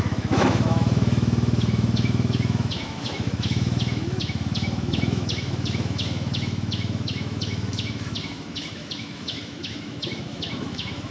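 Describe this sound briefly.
Outdoor ambience.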